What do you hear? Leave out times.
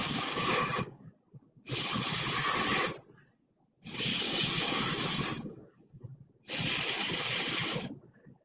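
Breath blown hard through a drinking straw onto wet acrylic paint, pushing the paint across the canvas.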